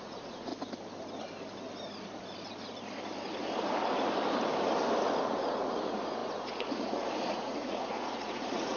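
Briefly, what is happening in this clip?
Sea waves surging against a rocky shore below cliffs.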